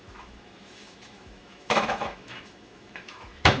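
A metal cooking utensil clattering against a skillet: a short burst of rapid clacks about two seconds in and another near the end.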